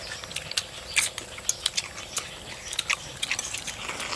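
Close-up eating sounds: a person chewing and biting a mouthful of rice with water spinach, with a scatter of small crisp clicks and crunches.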